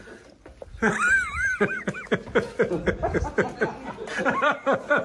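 A person laughing hard: a drawn-out rising and falling whoop about half a second in, then a long run of quick ha-ha bursts.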